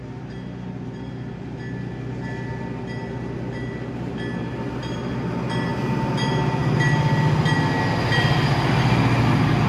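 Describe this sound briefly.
N scale model trains running on the layout.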